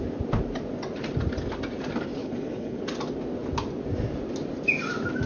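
Scattered light clicks and taps, as of small objects being handled, over a steady room hum. Near the end, a person whistles a short run of notes stepping upward in pitch.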